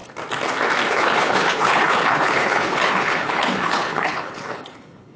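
Audience applauding. The clapping builds quickly, holds steady, and dies away about four and a half seconds in.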